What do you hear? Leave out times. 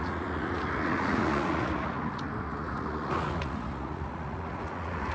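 Road traffic noise.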